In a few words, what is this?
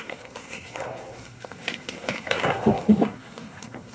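glasses case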